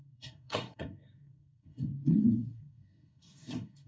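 Knocks and thuds of guitars being handled as an electric guitar is set down and an acoustic guitar is picked up and strapped on. The loudest is a thud with a short low ring about two seconds in, all over a faint steady low hum.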